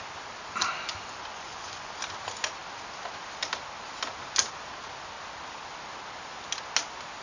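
Irregular light clicks and taps of plastic model parts being handled and pressed together as a door trim panel is worked onto a DeLorean scale model's door, the sharpest click about four and a half seconds in.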